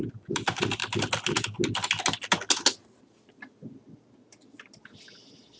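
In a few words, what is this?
keyboard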